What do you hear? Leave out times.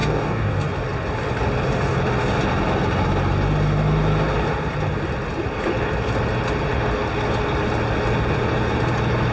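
Kenworth W900 semi truck's diesel engine running under way, heard inside the cab with road noise; the engine note swells and eases a few times as the truck pulls.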